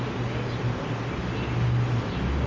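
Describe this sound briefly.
Steady low rumble with a hum under it, the outdoor urban background noise picked up by a compact camera's built-in microphone.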